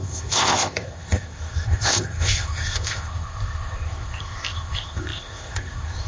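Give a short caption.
A handful of faint, irregular knocks and scrapes from hand work with a tool at a concrete gate track, over a low steady hum.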